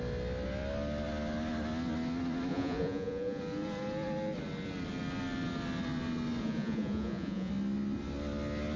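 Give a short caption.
Onboard sound of a Yamaha superbike's inline-four engine at race pace.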